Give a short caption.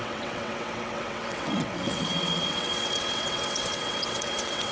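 Older 7.5-horsepower lathe running at about 450 RPM while a 1-3/4-inch Kyocera indexable drill with coolant fed through it cuts into 6061 aluminum: a steady machine hum.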